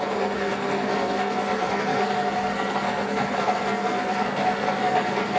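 Draper pillar drill (drill press) running with no load, making a steady hum and rattle that is quite noisy. The owner believes most of the noise comes from the pressed-steel casing over the belt pulleys rattling.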